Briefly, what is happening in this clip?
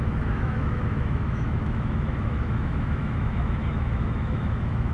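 Steady low rumble of road traffic and vehicles around a gas station, with no distinct events standing out.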